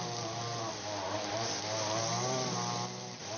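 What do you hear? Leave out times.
Ogawa 26cc brush cutter with a nylon trimmer head cutting thick, long grass. The engine's pitch repeatedly dips as the spinning line bites into the grass and picks up again, with a high hiss from the line.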